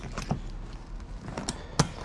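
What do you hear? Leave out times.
Light metallic clinks and clicks, irregular and scattered, as a metal snap hook on a braided boat rope is handled and clipped onto a D-ring of an inflatable boat.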